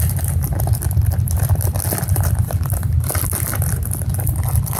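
Zip-top plastic bag of slime being handled, crinkling and crackling in irregular bursts.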